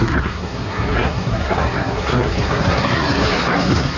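Wind buffeting the microphone on a moving motorcycle, with the bike's road and engine noise underneath. There are louder gusts about a second in and again near the end.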